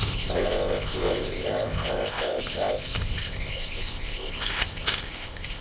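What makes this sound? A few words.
animal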